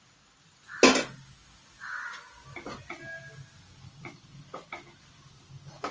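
Wooden spatula stirring diced potatoes in a nonstick wok: one sharp knock on the pan a little under a second in, then light scrapes and scattered clicks against the pan.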